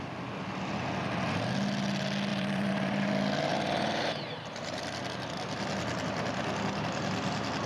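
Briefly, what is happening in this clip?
Vehicle engines running and revving loudly, the pitch rising and falling.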